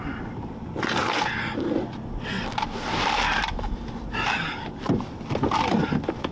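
A man grunting and gasping with effort in several short, strained bursts as he struggles up from the ground.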